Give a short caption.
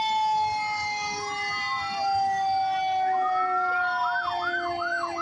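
Sirens of passing fire engines sounding together. One long tone falls slowly in pitch throughout, while another wails up and slowly back down.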